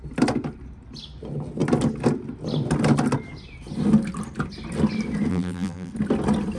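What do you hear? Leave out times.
Water splashing and sloshing in a metal basin as hands stir and rub green plums to wash them, in irregular splashes.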